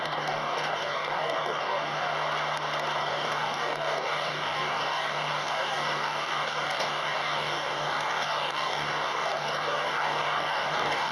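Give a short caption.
Miniature railway locomotive running steadily with a constant engine hum as the train moves along the track.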